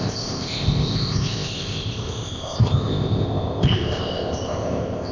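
Basketball game sounds in a gym hall: the ball bouncing on the court, sneakers squeaking in short high notes on the floor, and players' voices.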